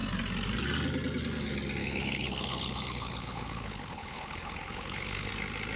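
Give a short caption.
Boss Hoss motorcycle's 350 cubic-inch Chevrolet V8 engine running.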